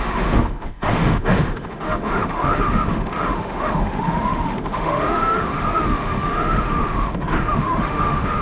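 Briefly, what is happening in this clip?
Large RC car's motor whining, its pitch rising and falling as the throttle changes, over the noise of the tyres churning through snow.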